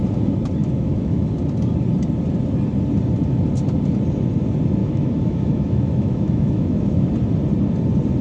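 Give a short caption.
Steady engine and airflow noise inside the cabin of an Airbus A320-family airliner climbing after takeoff, mostly low in pitch, with a faint steady whine above it.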